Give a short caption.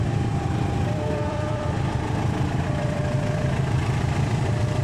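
A level-crossing alarm rings with two alternating tones over the low running of a diesel locomotive engine.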